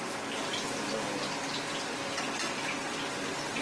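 Breaded chicken cutlets frying in oil in a pan: a steady sizzle with faint scattered crackles.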